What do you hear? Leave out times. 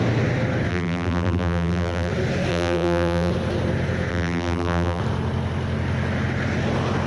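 Case Super K backhoe's diesel engine idling steadily.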